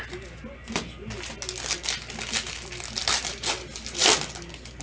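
Foil trading-card pack wrappers crinkling and tearing as packs are opened, a quick run of sharp crackles with the loudest about four seconds in.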